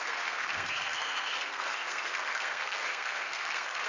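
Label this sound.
applause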